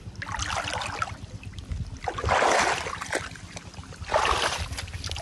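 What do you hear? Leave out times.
Canal water splashing and sloshing in three surges.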